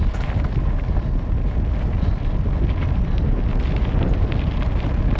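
Wind buffeting the microphone of a camera riding along on a mountain bike on a dirt and gravel road: a loud, steady low rumble with a few scattered light ticks.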